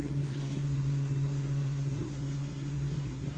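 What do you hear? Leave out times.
A motor vehicle engine running with a steady, unchanging low hum.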